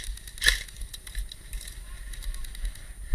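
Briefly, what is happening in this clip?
Airsoft gunfire: scattered single sharp shots.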